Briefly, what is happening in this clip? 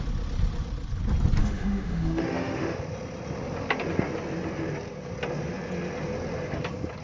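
JCB 3DX backhoe loader's diesel engine running as the machine works on a gravel mound, its pitch rising and falling with the load.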